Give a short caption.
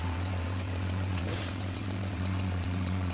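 Diesel engine of a tracked feller buncher running steadily under load.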